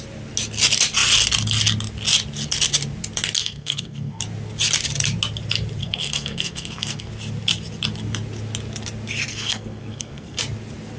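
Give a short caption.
Paper rustling and scraping under the fingers as it is folded, creased and bent into a box, in irregular bursts, over a faint steady low hum.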